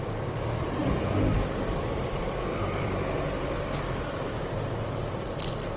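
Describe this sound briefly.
Chevrolet Colorado ZR2 Bison pickup's engine running steadily.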